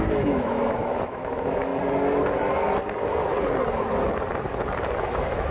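Jeep Gladiator engine accelerating, heard from inside the cab. The revs climb, drop sharply at an upshift of the automatic transmission about a third of half a second in, then climb again.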